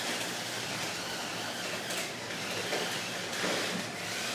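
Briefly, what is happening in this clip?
Small electric motors of Lego combat robots whining, their pitch rising and falling as they drive.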